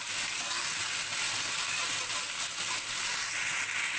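Chopped pumpkin stems, banana stem and potato sizzling in hot oil in a metal kadai, a steady hiss with fine crackling.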